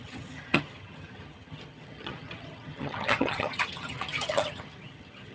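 Water splashing and trickling as a small child is washed with soap, loudest in a busy stretch in the middle. There is a single sharp knock about half a second in.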